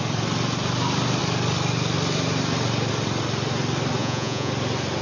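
Steady low drone of an engine running.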